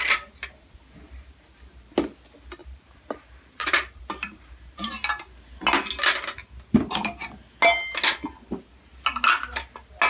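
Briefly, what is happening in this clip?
Toy kitchen dishes being handled: plastic plates, pans and a small metal pot clattering and clinking in irregular knocks.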